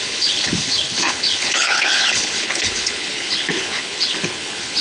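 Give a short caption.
Light handling noises.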